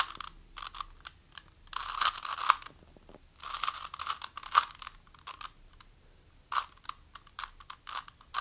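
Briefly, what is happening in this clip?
Plastic 3x3 Rubik's cube being turned by hand.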